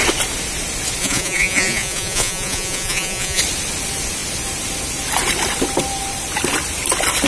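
Shallow muddy pond water sloshing and splashing in short irregular bursts as hands grope through it for fish.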